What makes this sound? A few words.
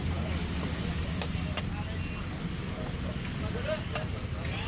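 engine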